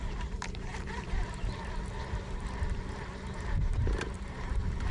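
Wind buffeting the microphone in uneven low gusts, over a steady low hum, with a few light clicks.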